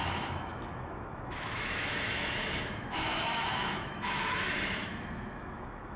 København, Denmark - Pontoon creaking
Sounds of a pontoon creaking at the mercy of the waves. It's near the most traveled bridge of the city.